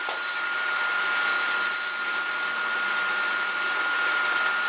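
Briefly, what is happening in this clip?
A wood lathe running steadily with a high motor whine, while a hand-held turning tool scrapes the spinning wood with a continuous rough hiss.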